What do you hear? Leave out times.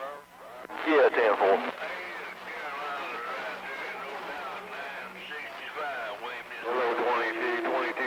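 Other stations' voices coming in over a CB radio receiver's speaker, muffled and too garbled to make out, in stretches with a steady hum under them.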